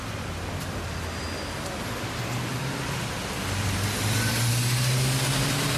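Street traffic: a motor vehicle's engine hums steadily, growing louder about three and a half seconds in, loudest about four and a half seconds in as it passes, then easing.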